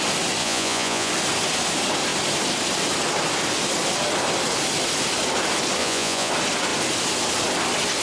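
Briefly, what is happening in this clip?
Steam train giving off a steady rushing hiss with no clear beat.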